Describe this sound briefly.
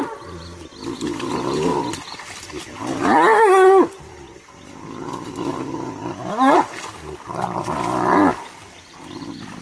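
Spotted hyenas fighting.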